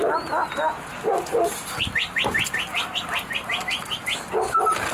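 A pack of stray dogs crowding around food, whining and yelping. About two seconds in comes a quick run of about a dozen short high chirps, each falling in pitch.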